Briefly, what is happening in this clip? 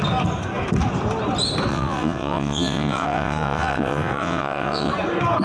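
A basketball bouncing on a hardwood gym floor, in irregular knocks, with short high sneaker squeaks as players cut. Under it runs a steady murmur of indistinct crowd voices, echoing in the large gym.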